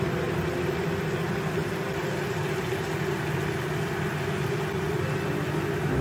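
Chicken pieces sizzling steadily as they fry in oil in a frying pan.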